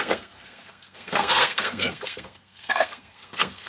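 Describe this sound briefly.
Metal tools and parts clinking and clattering in irregular bursts, handled during work on a car's automatic gearbox in a narrow brick inspection pit.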